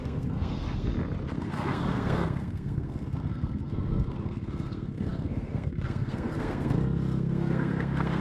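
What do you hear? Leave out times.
2001 Kawasaki KX250 single-cylinder two-stroke dirt bike engine running under way on a trail. The revs rise and fall with the throttle and dip briefly a few times, along with scattered clatter from the ride.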